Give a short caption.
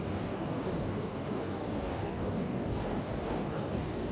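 Waterfall, a steady rushing of falling water with no change in level.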